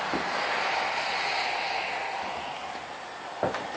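A steady rushing noise that swells over the first couple of seconds and then fades, with a faint knock near the start and another near the end.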